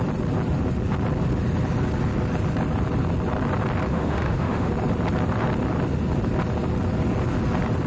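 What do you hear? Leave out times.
Wind buffeting the microphone on a moving motorcycle, over the steady running of the motorcycle's engine and tyres on the road.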